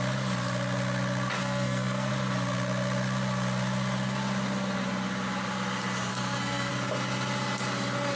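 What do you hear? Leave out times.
5-tonne JCB mini excavator's diesel engine and hydraulics running steadily while its Scorpion S750 root grab pulls tree roots from the ground.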